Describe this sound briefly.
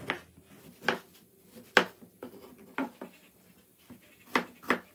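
Large kitchen knife slicing through citrus fruit and produce onto a wooden cutting board.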